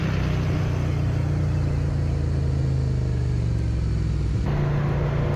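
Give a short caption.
Suzuki SV650X motorcycle's V-twin engine with an aftermarket Scorpion exhaust, running steadily while riding, over wind noise.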